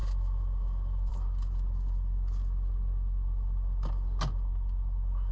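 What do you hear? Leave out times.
Steady low drone of a semi-truck's diesel engine heard inside the cab as the truck creeps forward in a queue.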